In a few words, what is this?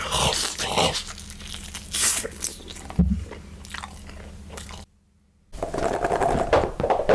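eating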